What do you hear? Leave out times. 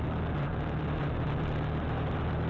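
Motorcycle engine running under way.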